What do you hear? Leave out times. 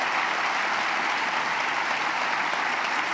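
Large theatre audience applauding in a standing ovation.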